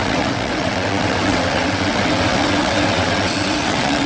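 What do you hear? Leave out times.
NJ Transit commuter train's chime horn sounding for the grade crossing.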